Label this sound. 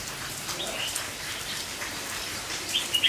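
bulbul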